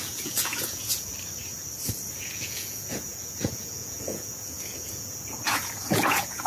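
A steady high insect drone that stops suddenly about five and a half seconds in. Near the end come a cluster of footsteps and rustles as someone in rubber boots walks up.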